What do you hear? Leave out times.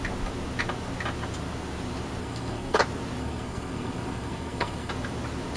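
Light, irregular clicks and taps from handling the small parts of a portable multitester.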